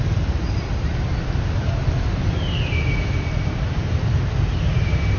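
A steady low rumble, with two short whistled calls that each fall in pitch, the second about two seconds after the first.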